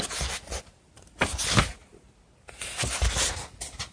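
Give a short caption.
Pages of a paperback book turned by hand: about four short bursts of paper rustling and flicking, with quiet between.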